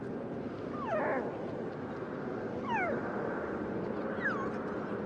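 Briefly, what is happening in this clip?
An animal's cries.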